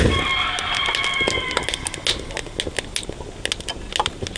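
Rocket stove and cast iron waffle iron cooking: scattered sharp crackles and pops from the wood fire and the cooking batter, with a steady high whistling tone lasting about a second and a half near the start.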